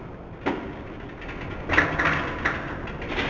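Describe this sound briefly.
Knocks, thuds and taps of a parkour vault over a metal railing fence: running footfalls, hands striking the rails and feet landing.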